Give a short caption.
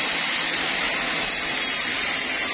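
Sawmill band saw cutting lengthwise through an old teak log, a steady, even noise.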